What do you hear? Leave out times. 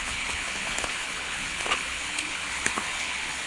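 Irregular light taps and clicks as kittens bat at a belt hanging against a cupboard door, some coming in quick little clusters, over a steady hiss.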